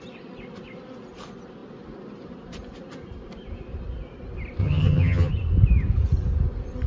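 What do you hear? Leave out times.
Honeybees buzzing around an open hive, with clicks and plastic rustling as a clear plastic sheet and a cloth cover are laid over the frames.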